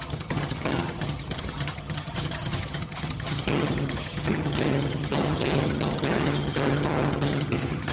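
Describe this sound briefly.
Boxing-gym sound.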